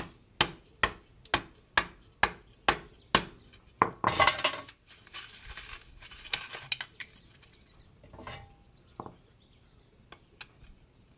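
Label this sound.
hammer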